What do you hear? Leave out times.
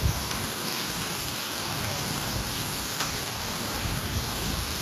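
Heavy rain mixed with hail pelting wet asphalt pavement, a steady hiss.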